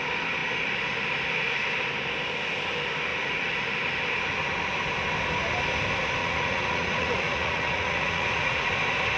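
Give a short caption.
Airliner jet engines running, a steady rushing noise with a high whine.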